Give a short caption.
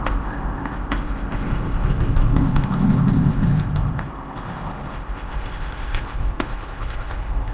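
Pen stylus scratching across the surface of a Wacom Intuos graphics tablet in long painting strokes.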